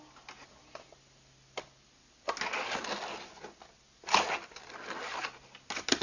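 Tech Deck fingerboard's small wheels rolling and rattling on a cardboard half pipe in two runs of about a second each, with sharp clacks as the board hits the ramp.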